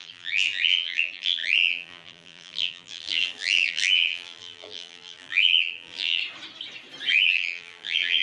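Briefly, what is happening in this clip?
A flock of small cage birds in an aviary, finches and budgerigars among them, chirping and calling continually: a busy run of short, quick, high calls with only brief pauses.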